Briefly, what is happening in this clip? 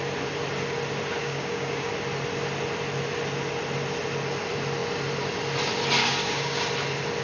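Steady drone of a motor-driven blower running at a constant pitch.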